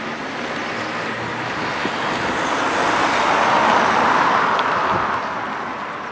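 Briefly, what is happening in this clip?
Diesel semi-truck tractor unit pulling away and driving over a railway level crossing, its engine note rising as it accelerates.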